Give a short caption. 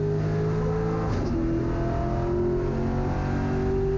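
Race car engine at high revs, heard from inside the cockpit.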